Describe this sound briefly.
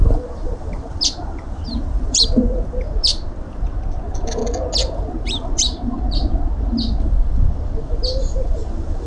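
Garden songbirds at a feeder chirping: many short, high chirps, scattered and irregular.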